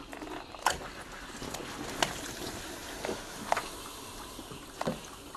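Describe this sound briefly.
Garden hose spray gun running water into a hot car's coolant expansion tank to flush the cooling system, the water splashing and overflowing, with several sharp splashes and clicks spread through.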